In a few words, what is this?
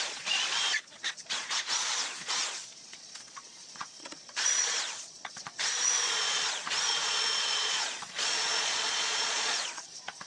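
electric drill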